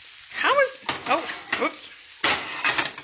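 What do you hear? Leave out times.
Potato and turkey-sausage hash sizzling in a hot metal pan just off the heat.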